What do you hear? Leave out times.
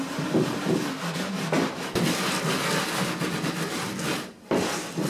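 A stiff bristle brush scrubbing sawdust back and forth over a leaded stained-glass panel.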